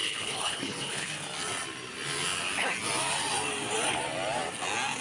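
Dirt bike engines racing on a motocross course, revving up and down as the riders work the throttle, with one bike passing close over a jump.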